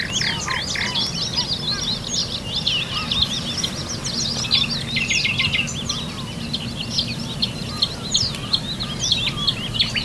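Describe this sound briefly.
Several songbirds singing over one another: fast chattering trills and short phrases of repeated notes overlap without a break.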